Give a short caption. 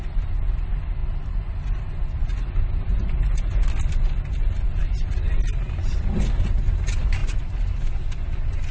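Car driving on an unpaved sand and gravel track, heard from inside the cabin: a steady low rumble of tyres and road noise.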